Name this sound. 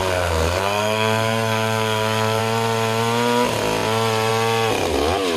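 chainsaw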